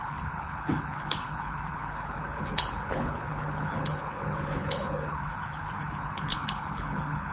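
A thin pointed blade scores lines into a bar of white soap, making a light scratching with sharp, crisp ticks about once a second and a quick cluster of ticks near the end.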